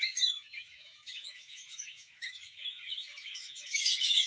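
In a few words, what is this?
budgerigar flock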